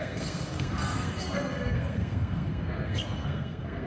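Longsword fencers' footwork thudding on a hardwood gym floor, with the echoing chatter of a crowd in a large hall and a single short, high shoe squeak a little past three seconds in.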